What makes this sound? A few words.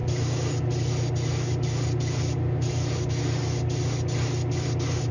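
airbrush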